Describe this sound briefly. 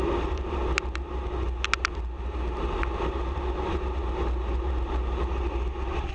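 Wind rushing over the camera microphone and tyre noise on asphalt as a bicycle descends a paved road at speed: a loud, steady low rumble with a constant hum.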